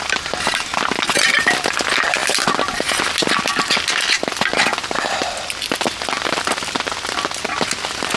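Hands cracking and peeling the dark shell of a piece of cooked food, many sharp clicks and cracks packed most closely about one and a half seconds in, over steady rain dripping on a tarp.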